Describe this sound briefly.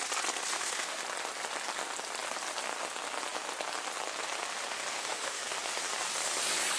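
Heavy rain falling on wet pavement and rainwater running along the gutter, a steady hiss.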